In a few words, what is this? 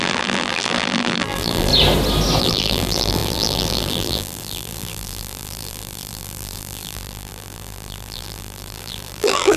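cough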